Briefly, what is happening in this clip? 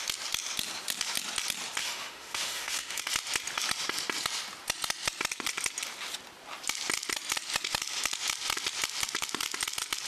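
Paintball markers firing.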